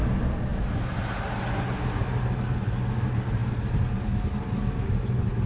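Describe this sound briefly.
1953 Chevrolet panel truck's inline six-cylinder engine idling steadily, heard from beside the truck.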